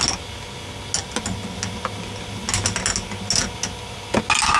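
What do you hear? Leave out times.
K'nex ball machine running.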